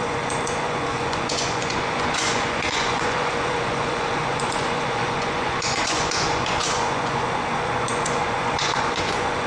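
Scattered clicks of a computer keyboard and mouse, in small clusters a few seconds apart, over a faint steady hum.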